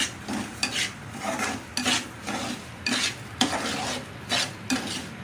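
Metal spoon stirring and scraping sugar into ghee-fried semolina in a metal pan, gritty strokes about twice a second.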